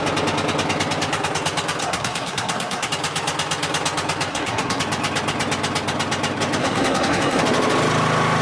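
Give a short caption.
The 20 hp Briggs & Stratton single-cylinder overhead-valve engine of an MTD Yard Machines lawn tractor running just after starting, first with a fast, even beat.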